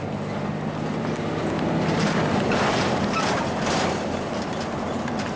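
Cabin noise of a 2002 Blue Bird CS transit bus under way: its Cummins ISC diesel engine running with steady road noise, and a cluster of clicks and rattles about halfway through.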